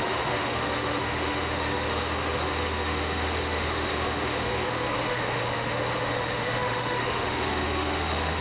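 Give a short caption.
A large engine idling steadily, with a faint high whine over it.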